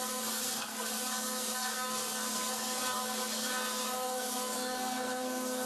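SVHT-3800 hydro excavator running: its machinery gives a steady pitched drone, with a loud hiss over it as the high-pressure water lance cuts into the soil.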